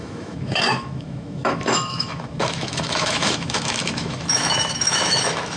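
Dishes and cutlery clinking at a table: a few sharp knocks of a ceramic bowl, then a run of clattering with light ringing clinks.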